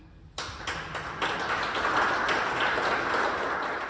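Audience applauding: many hands clapping, starting suddenly about half a second in and holding steady.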